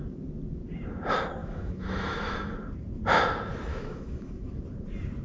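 A man breathing close to the microphone: two sharp, short breaths about two seconds apart, with softer breathing between them.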